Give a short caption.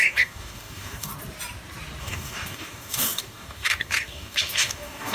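Budgerigars bathing in a shallow steel water bowl: scattered splashes and quick wing flutters, with a few short chirps early on.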